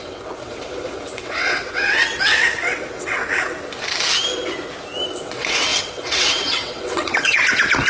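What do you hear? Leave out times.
Superb lyrebird singing, a string of varied calls mimicking other forest birds: repeated short hooked whistles.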